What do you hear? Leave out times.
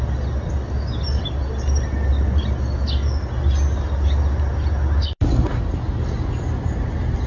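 A steady low rumble of outdoor noise.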